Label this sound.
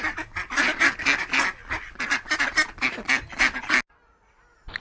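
geese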